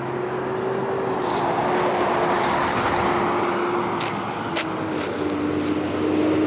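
Road traffic: a car passing on the road, its noise swelling about two and a half seconds in and building again near the end, over a steady hum, with one sharp click about four and a half seconds in.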